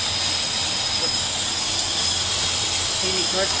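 Steady rushing roar of a jet airliner in flight, heard from inside the lavatory, with a thin, steady high whine over it.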